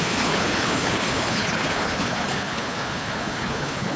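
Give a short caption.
Steady rush of river water flowing past a stone bridge, an even hiss with no breaks.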